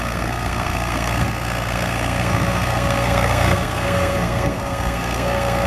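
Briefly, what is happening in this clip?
David Brown 990 Selectamatic tractor's four-cylinder diesel engine running steadily as it pulls a Ransomes three-furrow plough.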